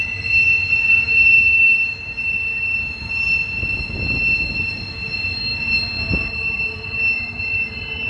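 Double-stack intermodal freight train rounding a tight curve, its wheels squealing in a steady high-pitched tone over the low rumble of the rolling cars. A single knock sounds about six seconds in.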